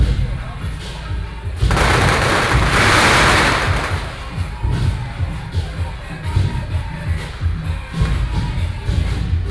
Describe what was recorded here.
Traditional temple festivals, Binaural recordings, Sony PCM D50 + Soundman OKM II, ( Sound and Taiwan - Taiwan SoundMap project / SoundMap20121115-8 )